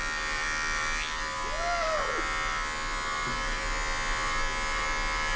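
Electric pet clippers buzzing steadily as they shave the fur between a Maine Coon cat's paw pads. The cat meows twice, once about one and a half seconds in with a rising-then-falling call, and again near the end with a call that slides down in pitch.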